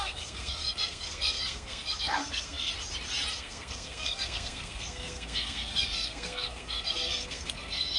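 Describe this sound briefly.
A flock of small aviary birds chirping and twittering without a break, many quick high calls overlapping.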